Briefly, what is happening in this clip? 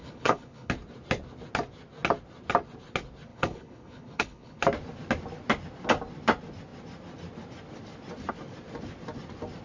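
Hand tool working wood.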